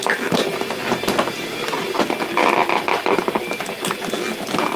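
Plastic blister packaging crinkling and clicking as an action figure and its accessories are worked out of it: scattered sharp clicks, with a denser crinkle about three seconds in.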